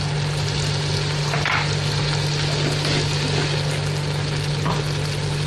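Fish pieces in a spiced tomato masala frying and sizzling in a pot over a steady low hum, with two brief knocks, a spoon or ladle against the pot, about one and a half seconds in and near the end.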